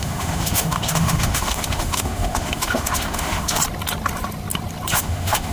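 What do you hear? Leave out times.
Close-miked ASMR eating sounds.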